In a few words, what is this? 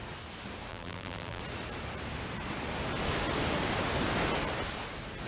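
ocean surf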